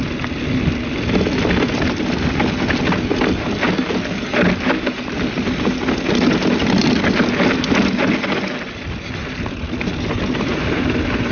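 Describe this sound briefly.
Mountain bike descending a bumpy, hard-packed dirt trail: a steady rush of wind and tyre noise with the bike rattling and knocking sharply over bumps.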